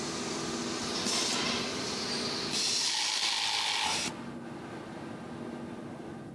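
Flatlock cylinder-bed industrial sewing machine running steadily as it stitches elastic onto a garment waistband, a whirring hum. About two and a half seconds in, a loud hiss lasts about a second and a half, and after it the machine runs quieter.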